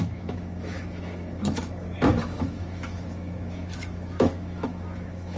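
Plastic dip and sour cream tubs set down and shuffled on the glass shelves of an open refrigerator: a handful of short knocks and clicks, the sharpest about four seconds in, over a steady low hum.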